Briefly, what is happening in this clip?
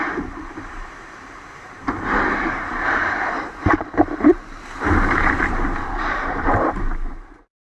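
Surf washing in the shallows around a plastic fishing kayak as it is walked in and pulled up onto the beach.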